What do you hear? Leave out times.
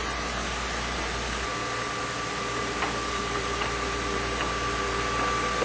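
Automatic pressure-sensitive labeling machine and conveyor running with a steady mechanical hum and a faint steady whine.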